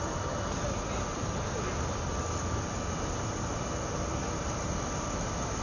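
Steady low rumble of running vehicle engines and street noise, with faint voices in the background.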